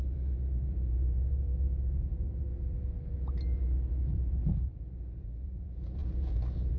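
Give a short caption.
A car being driven: steady low rumble of engine and tyres on the road, with a few light rattles and clicks.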